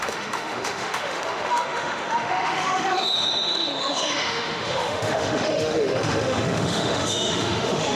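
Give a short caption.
A handball bouncing and slapping on a wooden sports-hall floor, mixed with voices calling out on court, all echoing in the large hall.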